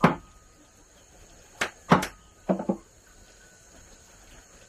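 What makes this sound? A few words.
knocking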